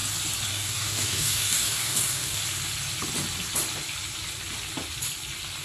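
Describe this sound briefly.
Beef slices in their marinade sizzling in a hot wok, the hiss slowly dying down.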